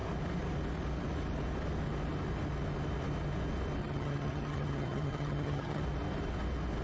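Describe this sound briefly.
Steady drone of a Quest Kodiak's turboprop engine and propeller in cruise flight, with a constant low hum under it.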